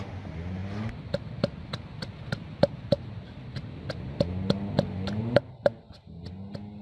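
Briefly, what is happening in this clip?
Wooden pestle pounding garlic, shallots, turmeric and lemongrass in a clay mortar.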